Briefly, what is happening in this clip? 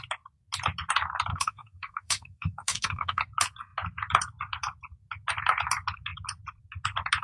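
Fast touch typing on a computer keyboard at about 60 words per minute: rapid runs of key clicks, one run per word, with brief gaps between them.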